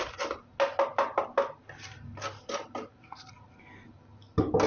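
A carrot being grated on a metal box grater: a run of quick rasping strokes, about five a second at their fastest, that stops about three seconds in. A louder knock near the end.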